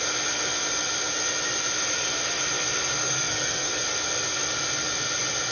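Steady whirring hiss of a running motor with a faint constant hum, unchanged throughout.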